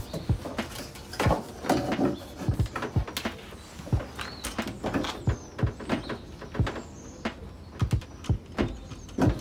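Hand-pulled hookup cable being drawn through a campervan's body panel into a cupboard: irregular clicks, light knocks and rustling as the cable rubs and taps against the panels.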